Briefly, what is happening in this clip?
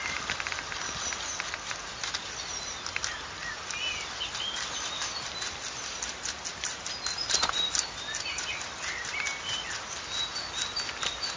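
A rabbit chewing carrot tops close to the microphone.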